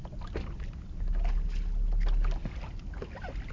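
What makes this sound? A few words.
wind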